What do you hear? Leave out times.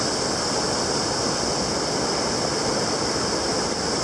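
A rocky river rushing steadily over boulders and small rapids, with a constant high hiss over the water noise.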